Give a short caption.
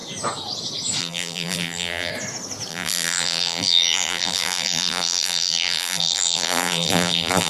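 Small songbirds chirping repeatedly.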